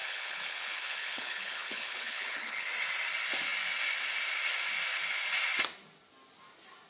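Pneumatic venturi vacuum generator hissing steadily as compressed air rushes through it to hold suction on a vacuum cup, then cutting off suddenly near the end.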